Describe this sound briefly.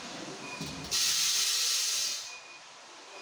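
Pneumatic hot-foil stamping press for licence-plate holders cycling. There are two loud bursts of compressed air hissing from its air cylinders and valves.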